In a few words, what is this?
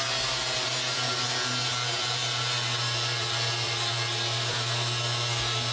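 angle grinder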